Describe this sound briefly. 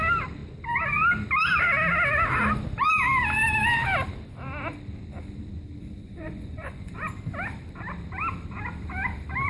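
Five-day-old newborn puppies crying in a string of high-pitched squeals and whines that bend up and down in pitch.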